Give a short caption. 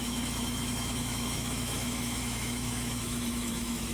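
A motor vehicle's engine running at a steady pitch while driving along a road, with no pauses or changes in speed.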